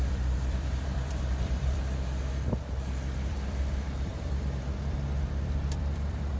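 Volkswagen Kombi van driving at a steady speed, heard inside the cab: a steady low engine drone with road noise.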